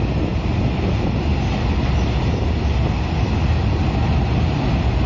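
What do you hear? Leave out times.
Freight train of empty open-top wagons rolling past, a steady rumble of wheels on rail.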